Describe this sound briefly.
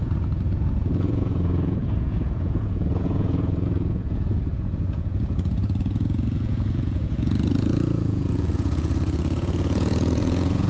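A vehicle engine running steadily while under way, its note rising and falling a little.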